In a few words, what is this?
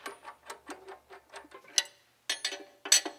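ratchet wrench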